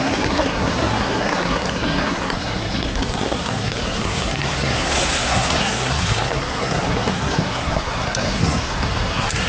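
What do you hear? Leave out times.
Heavy nor'easter rain and strong wind, with wind buffeting the microphone as a steady rushing noise.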